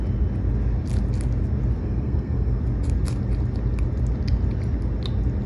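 Rabbit biting and chewing a slice of peach: a run of small sharp clicks, thickest through the middle, over a steady low hum.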